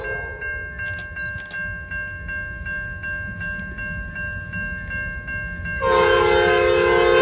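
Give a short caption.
CN freight locomotive's air horn.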